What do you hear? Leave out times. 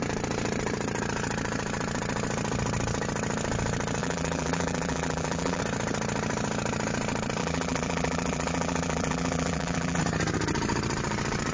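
Handheld pneumatic breaker (air jackhammer) hammering into hard red earth, a rapid continuous rattle of blows.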